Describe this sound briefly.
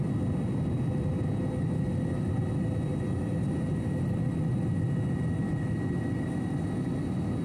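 Steady in-flight drone of an Airbus A321 with CFM56 engines, heard from the cabin: a deep engine and airflow rumble with faint steady high whines above it.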